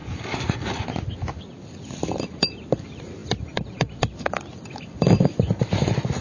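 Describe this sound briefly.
A metal digging tool probing and scraping in gritty volcanic soil and rock.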